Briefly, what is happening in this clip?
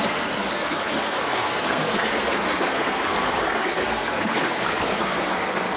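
Shallow river water rushing and splashing over rocks in a small rapid.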